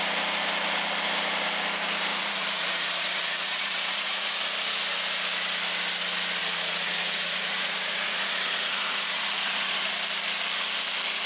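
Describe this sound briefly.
Cummins QST30 V12 diesel engine of a 750 kW standby generator set running steadily and loudly, a constant even drone with no change in speed.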